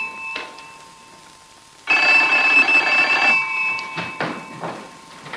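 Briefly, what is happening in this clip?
Telephone ringing.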